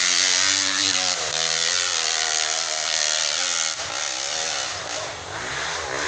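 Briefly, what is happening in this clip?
Off-road motorcycle engine revving, its pitch rising and falling again and again over a dense hiss.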